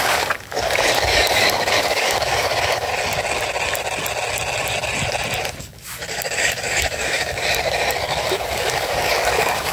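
Water splashing and trickling, a steady rushing hiss that drops away briefly twice.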